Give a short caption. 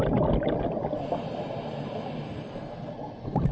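Scuba diver's breathing heard underwater: a hissing breath through the regulator.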